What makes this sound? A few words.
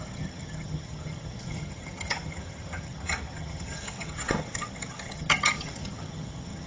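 handling clicks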